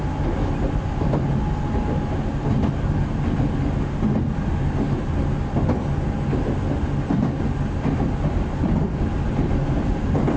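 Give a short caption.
Toyohashi Railway 1800-series electric train running along the line, heard from inside the passenger car: a steady rumble of wheels on rail with irregular clickety-clack over the rail joints and a faint steady tone.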